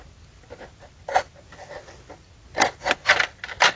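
Plastic VW Bora instrument cluster being handled: scattered light clicks and scrapes of plastic parts, sparse at first, then denser, ending in two sharp clicks.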